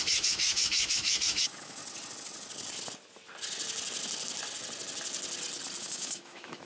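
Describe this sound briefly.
Hand block sanding of body filler with 80-grit paper on a small sanding block.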